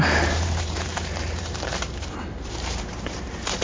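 Plastic cling wrap crinkling softly as it is peeled off the rim of a stainless steel mixing bowl.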